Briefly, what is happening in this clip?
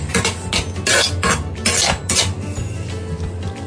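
A cooking utensil scraping and stirring in a pan in quick, irregular strokes, over a steady low hum.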